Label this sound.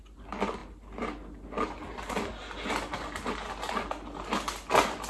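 crisps chewing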